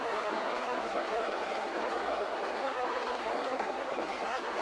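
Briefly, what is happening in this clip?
Steady rush of a stream's running water, even and unbroken throughout.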